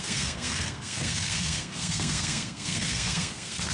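Paint roller on an extension pole rolling thick, sand-textured deck paint over wooden porch boards: a rasping rub that swells with each stroke, about once a second.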